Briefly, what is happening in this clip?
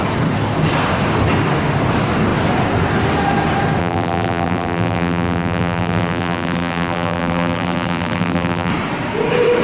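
Ice hockey rink ambience during play.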